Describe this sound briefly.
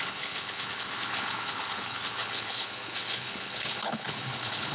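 Leafy twigs and branches being raked and gathered on a lawn: scratchy rustling and crackling.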